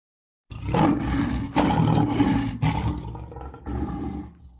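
Recorded lion roaring: a long roar starting just under a second in, then a shorter one about a second later that fades away.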